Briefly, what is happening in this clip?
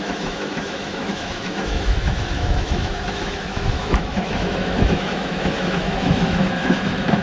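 Roller garage door rolling down and closing, a steady rattling clatter of its slats with a low hum.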